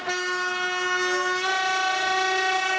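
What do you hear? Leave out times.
Heavy trucks driving slowly past with their diesel engines running, sounding air horns.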